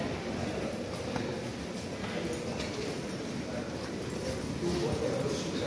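Footsteps of several people walking on a tiled station floor, with a faint murmur of voices.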